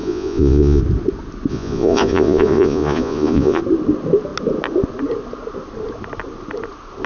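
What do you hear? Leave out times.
Underwater sound.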